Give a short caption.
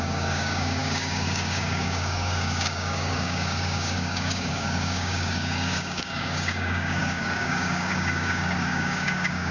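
Steyr 9145 tractor's diesel engine running steadily under load while pulling a plough through the soil.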